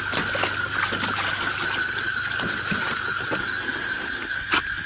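Garden hose jet hissing and splashing into a plastic kiddie pool as a dog snaps and splashes at the stream, with a steady high-pitched tone running under the hiss. There is a sharper splash or snap a little after four seconds in.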